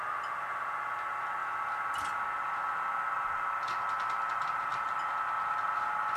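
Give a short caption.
Model diesel locomotive pulling a freight train up a grade, giving a steady mechanical whine.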